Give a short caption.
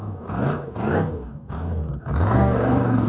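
Rock buggy's engine revving hard in repeated bursts as it climbs over rock and dirt. The pitch rises and falls again and again.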